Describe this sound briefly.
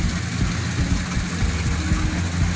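Kubota DC-68G combine harvester's diesel engine running steadily while it cuts and threshes standing rice, a dense low pulsing drone.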